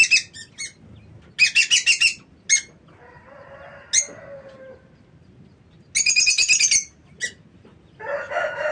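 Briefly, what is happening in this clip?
Aviary birds calling.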